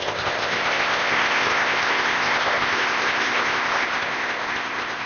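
Large audience applauding. The clapping builds over the first second, holds, and slowly dies away near the end.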